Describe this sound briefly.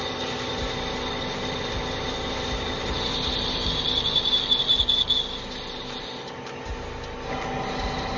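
Metal lathe running while a boring bar cuts inside a spinning steel bushing, with a steady high whine from the cut.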